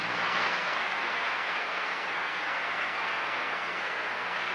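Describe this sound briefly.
Audience applauding.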